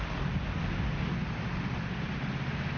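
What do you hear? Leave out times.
Heavy road traffic on a wet road: a steady hiss of tyres on wet asphalt with engines running underneath, and wind on the microphone.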